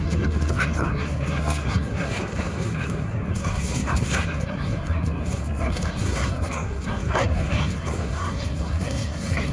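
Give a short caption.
Two dogs play-fighting, with short dog vocal sounds coming many times in quick, irregular succession.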